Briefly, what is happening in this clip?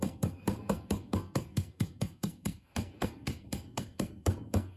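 Stencil brush pounced hard through a 10 mil mylar stencil onto a fabric pillow case.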